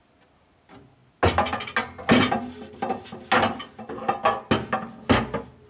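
A wooden cutting board pushed into a crowded cabinet rack, knocking and scraping against the platters and other boards in a run of clattering knocks. It starts about one and a half seconds in and stops abruptly about four seconds later.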